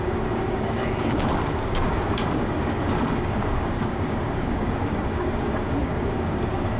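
Cabin of a moving city bus: steady engine and road noise, with a few sharp knocks and rattles between about one and two seconds in.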